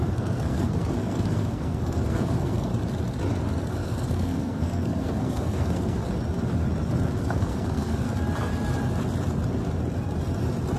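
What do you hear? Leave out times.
Tunnel boring machine grinding through the last of the rock face from behind, a loud steady rumble that does not let up, with water from the hoses spraying onto the rock.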